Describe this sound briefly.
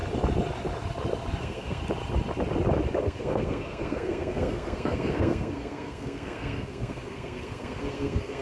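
DB class 442 (Talent 2) electric multiple unit running along the station tracks, its wheels rumbling on the rails.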